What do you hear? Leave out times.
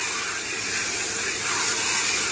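Pressure washer jet spraying water onto a car's body: a continuous hiss of spray that swells and dips as the nozzle moves over the surface.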